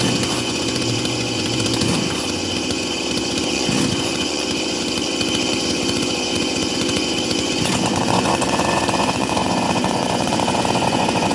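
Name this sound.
chainsaw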